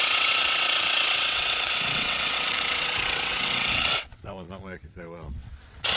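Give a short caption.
Makita cordless rotary hammer running with its bit down into the frozen water trough, chipping and breaking up thick ice. It runs in three long bursts.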